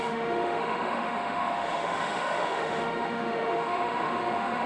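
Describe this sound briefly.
Electric wood lathe running steadily while a hand-held tool scrapes against the spinning teak table leg.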